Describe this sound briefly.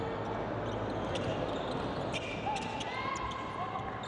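A basketball being dribbled and bouncing on a hardwood court during play, with players' voices calling out over it.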